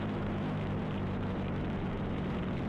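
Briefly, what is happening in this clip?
1985 Suzuki GS700ES inline-four motorcycle engine accelerating with its pitch rising through two gear changes.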